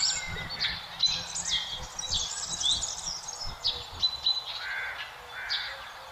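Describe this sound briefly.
Many small birds chirping and trilling over one another, over a faint steady background hiss.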